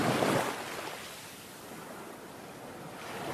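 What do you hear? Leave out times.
Sea waves breaking against a rocky outcrop and washing back.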